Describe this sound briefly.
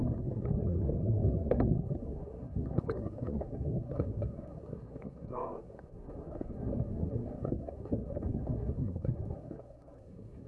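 Downhill mountain bike ridden fast over a dry, rocky dirt trail: tyre rumble and the rattle of the bike, with frequent sharp knocks over rocks, under wind buffeting the camera microphone.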